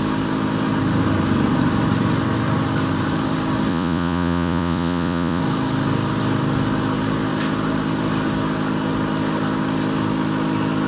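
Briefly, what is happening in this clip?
Steady electric hum of an aquarium air pump, with a faint high pulsing tone above it.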